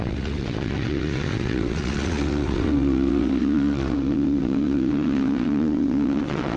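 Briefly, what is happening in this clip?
Dirt bike engine running as the bike is ridden along a dirt trail.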